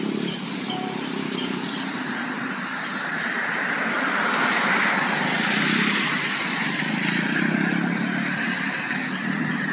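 Street traffic noise picked up by a Redmi 4X phone's built-in microphone, thin with little bass. A passing vehicle swells to its loudest about five and a half seconds in and then fades back into the steady traffic hiss.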